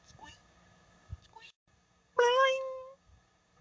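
A single short pitched call, like a cat's meow, about two and a half seconds in: it rises quickly at the start and is then held nearly level for most of a second. A few faint clicks come before it.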